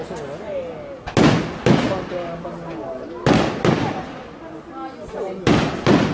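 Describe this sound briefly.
Aerial firework shells bursting in rapid succession: about twenty sharp reports in quick clusters, each trailing off in an echo.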